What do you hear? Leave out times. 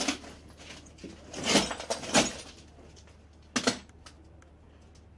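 Scattered sharp clicks and short clattering knocks.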